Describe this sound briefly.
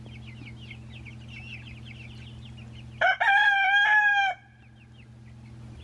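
Young chickens peeping and cheeping in short high chirps, over a steady low hum.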